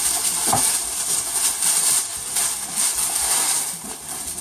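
Tissue paper wrapping rustling and crinkling as pillows are unwrapped from their boxes, with a soft bump about half a second in.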